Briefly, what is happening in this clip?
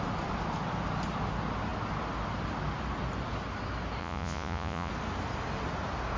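Steady outdoor ambience: a constant hum of distant city traffic, with a few faint high chirps.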